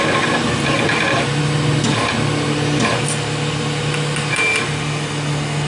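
Light metallic clicks and taps of a small metal tool working pins out of a brass padlock core, over a low hum that comes and goes.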